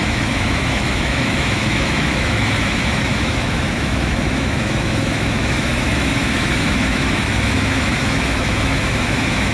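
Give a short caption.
Steady outdoor background noise: wind on the microphone over a low rumble, with no distinct sound standing out.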